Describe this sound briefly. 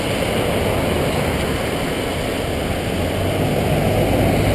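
Police vehicles driving past one after another, their engine and tyre noise swelling and fading as each goes by.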